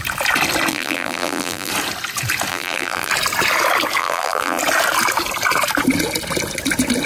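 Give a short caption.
Water from a garden hose splashing and trickling into a shallow plastic kiddie pool.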